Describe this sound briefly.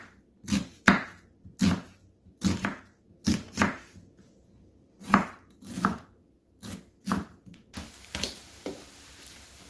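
Kitchen knife chopping on a wooden chopping board.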